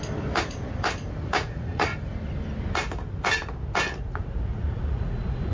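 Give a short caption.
Hammer tapping the corner joint of a brown metal mosquito-door frame together.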